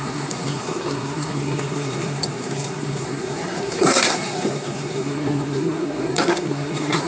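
A plastic water bottle handled and pushed upside down into a plastic pot: a sharp plastic crackle-clunk about halfway through, then a smaller knock and a few light ticks, over a steady low hum.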